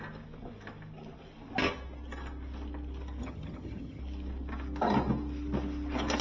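Metal clanks and knocks as the refrigeration compressor of a Sub-Zero 424 wine cooler is worked loose and pulled out of its sheet-metal compartment. There is one sharp knock about one and a half seconds in and a cluster of clanks in the second half, over a low steady hum.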